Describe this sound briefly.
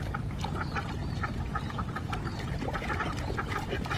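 A flock of domestic ducks quacking as they swim and paddle through shallow water.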